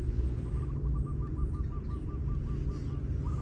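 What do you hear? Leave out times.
A bird calling in short runs of quick repeated notes.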